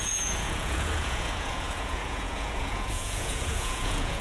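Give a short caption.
Steady low rumble of street traffic.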